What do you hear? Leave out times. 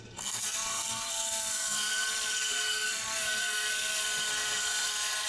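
Handheld electric saw cutting a sheet of board.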